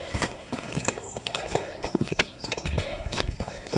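A pony's hooves and a person's footsteps on a dirt track as the pony is led at a walk, irregular steps several a second.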